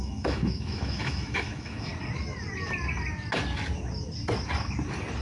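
Machete chopping into the fleshy stalk of a banana plant: a few sharp, irregularly spaced chops, over a steady chirring of crickets.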